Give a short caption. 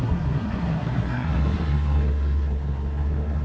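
Street traffic with an electric tram passing.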